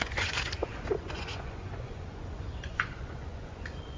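Crinkling of a small drink sachet being handled, followed by a few light clicks and knocks of camp cookware being moved.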